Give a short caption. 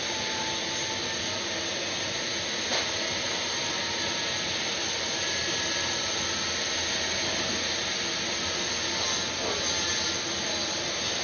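TIG (argon) welding of a small steel pipe: a steady hiss from the arc and the argon shielding gas. A few sharp knocks stand out.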